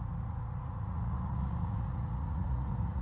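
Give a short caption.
A car driving with a steady low rumble of engine and road noise.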